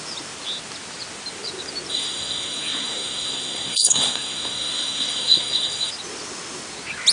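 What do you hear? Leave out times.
A pika giving short, sharp, high-pitched calls.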